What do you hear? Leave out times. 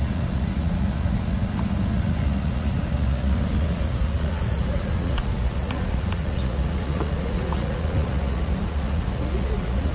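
Steady high-pitched insect drone over a low background rumble.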